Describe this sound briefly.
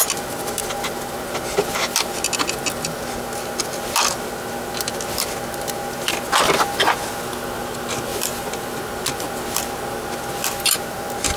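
Irregular metallic clicks and clinks as a stack of rotary wafer switches, strung with resistors, is handled and taken apart with pliers. A faint steady hum lies underneath.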